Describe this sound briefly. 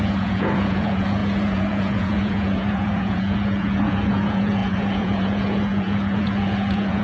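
Steady low mechanical hum over an even outdoor background noise.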